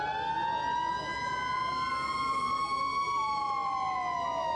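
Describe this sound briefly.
Fire engine sirens wailing out of step, their pitch sweeping slowly up and down with several tones crossing.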